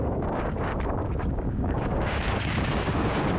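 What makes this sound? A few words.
mountain bike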